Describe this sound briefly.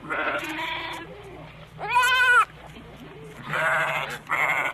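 Young goat kid bleating again and again: a run of about eight high calls, some harsh and some clear and arching in pitch.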